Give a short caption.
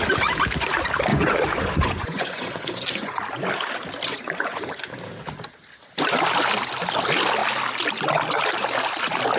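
Canoe paddle strokes in calm water: the blade dipping and pulling, with water trickling off it, in an irregular rhythm.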